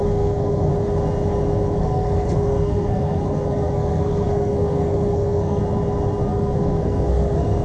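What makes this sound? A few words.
machine hum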